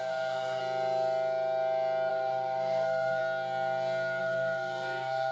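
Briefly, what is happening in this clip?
Federal Signal Thunderbolt 1000T rotating outdoor warning siren sounding its Alert signal: a loud, steady chord-like tone at a fixed pitch that swells and fades slowly as the horn turns.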